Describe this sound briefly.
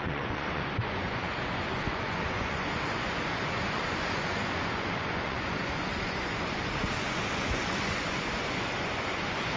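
Wind noise on the microphone: a steady rushing hiss, with a few faint clicks.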